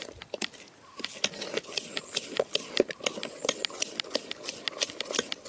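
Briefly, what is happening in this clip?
Spoon stirring thick fermented rice batter in a steel pot, with quick irregular clinks and scrapes of the spoon against the metal.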